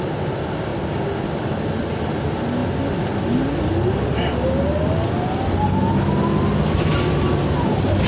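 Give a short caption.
Articulated NABI 60-BRT city bus heard from inside the cabin while under way: a steady low engine rumble and road noise, with a whine that rises in pitch as the bus picks up speed. The whine climbs again more slowly.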